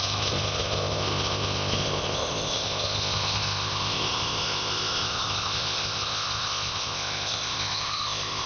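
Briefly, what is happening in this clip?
Ghazi 65 hp tractor's diesel engine working hard, hauling a heavily loaded sugarcane trolley, its pitch shifting as it strains.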